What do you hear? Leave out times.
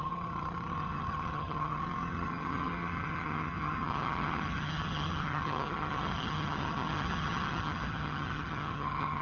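Kawasaki KX250F motocross bike's four-stroke single-cylinder engine running hard from on board, its pitch rising and falling continually as the rider revs and shifts.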